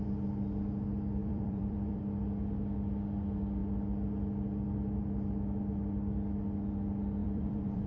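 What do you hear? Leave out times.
Diesel multiple unit heard from inside the carriage: the engine and transmission run steadily.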